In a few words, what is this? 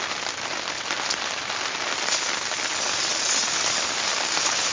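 rain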